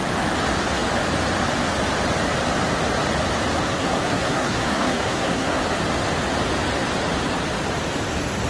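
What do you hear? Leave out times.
Waterfall cascading over rocks.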